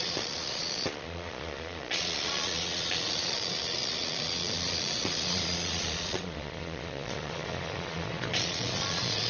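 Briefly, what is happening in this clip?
Manncorp 384v pick-and-place machine running at 40% speed.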